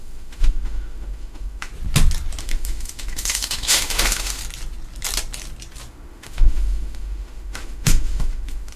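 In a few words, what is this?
card pack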